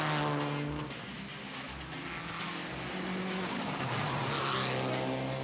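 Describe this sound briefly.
Subaru WRX STI R4 rally car's turbocharged flat-four engine driven hard, its note rising and falling as it revs through the gears.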